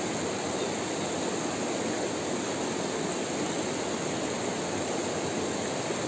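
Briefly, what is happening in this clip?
Small rocky mountain stream rushing steadily over stones.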